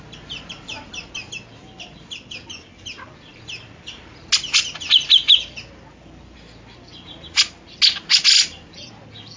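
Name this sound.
bulbul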